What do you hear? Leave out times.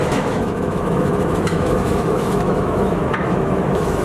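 Steady roar of a commercial kitchen's stoves and ventilation, with a low mechanical hum.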